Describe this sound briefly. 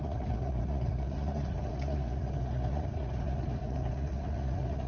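Steady low rumble of water boiling in a small electric cooking pot with instant noodles in it, with a few faint clicks.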